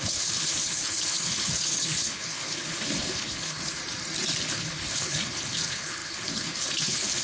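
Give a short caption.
Kitchen tap running into a stainless steel sink, the stream splashing as a hand rinses and wipes the basin. The splash dips in loudness several times as the hand moves in and out of the stream.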